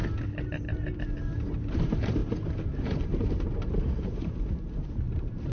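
Jeep Wrangler driving slowly along a rough dirt trail, heard from inside the cabin: a steady low engine and tyre rumble with frequent small knocks and rattles as it rolls over the uneven ground.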